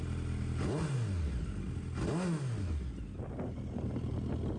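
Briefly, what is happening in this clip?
2014 Suzuki GSX1250FA's inline-four engine idling.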